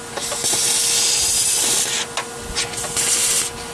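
Air-powered cut-off wheel cutting through the sheet-metal fender of a VW Karmann Ghia: a faint hiss of grinding that runs for about a second and a half, then comes in short stop-start bursts.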